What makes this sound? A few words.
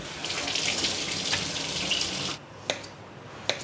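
water tap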